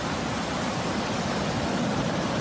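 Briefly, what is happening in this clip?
Sea waves breaking and washing up the shore.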